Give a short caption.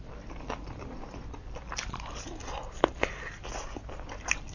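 Close-miked eating by hand: chewing and biting with crunches, mixed with the clicks and scrapes of fingers working rice and curry on a steel plate.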